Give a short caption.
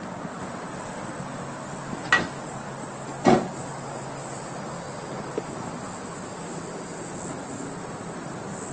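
Steady high-pitched chorus of insects chirping, pulsing slightly.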